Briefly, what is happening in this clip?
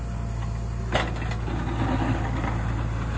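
Diesel engine of a JCB 3DX backhoe loader running while the backhoe works, its note rising and falling in stretches as the hydraulics take load.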